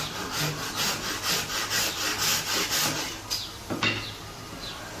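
A hand saw cutting through a wooden board in quick back-and-forth strokes, about three rasps a second. The sawing eases after about three and a half seconds, with one sharp knock about four seconds in.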